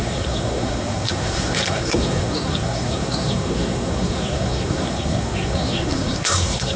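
A single shot from an AirMaks Katran X HP .22 PCP air rifle: one short, sharp report about six seconds in, with a fainter click about a third of a second later. Small birds chirp over a steady outdoor hiss, and there are a couple of lighter clicks earlier on.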